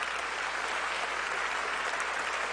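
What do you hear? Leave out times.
Audience applauding.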